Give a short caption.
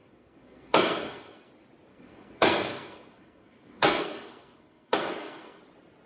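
Wooden mallet striking the back of a froe's steel blade, driving it down into a log stood on end to split it along a crack.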